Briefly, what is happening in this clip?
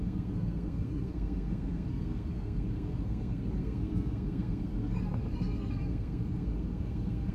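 Steady engine and airflow rumble inside the cabin of a Boeing 757-300 airliner in flight at low altitude on its descent, heard from a seat over the wing. The rumble is loud, even and deep, with no changes in thrust.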